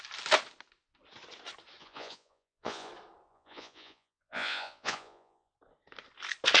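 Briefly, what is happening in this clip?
Someone rummaging through stored things in search of something: irregular rustling and crinkling that stops and starts, with a few sharp knocks and clicks.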